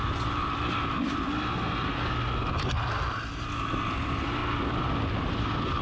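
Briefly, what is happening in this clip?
Dirt bike engine running along a rough trail at low speed.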